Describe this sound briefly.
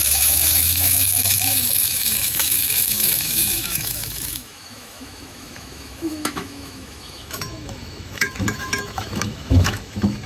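Food sizzling on a metal grill tray over hot charcoal.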